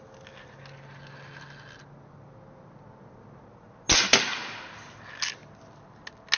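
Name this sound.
air cannon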